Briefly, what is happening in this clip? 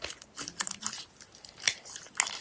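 Glue slime being stretched and squeezed in the hands, making faint, irregular sticky clicks and pops.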